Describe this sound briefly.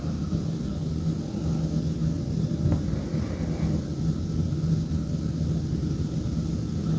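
Steady low background hum with a faint even tone underneath: quiet room tone in a high-rise room.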